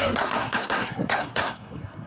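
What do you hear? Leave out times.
CZ Shadow 2 9mm competition pistol firing quick pairs and short strings of shots, with brief pauses between strings.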